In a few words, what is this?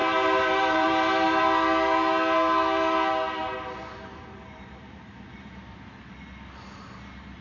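train horn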